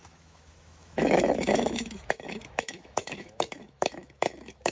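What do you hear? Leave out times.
Several plastic bottles in turn tumbling down concrete steps: long runs of rapid knocks and clattering, with a few louder crashes.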